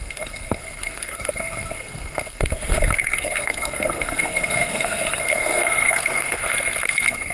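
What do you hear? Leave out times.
Muffled underwater sound through a GoPro's waterproof housing held under the surface of a spring.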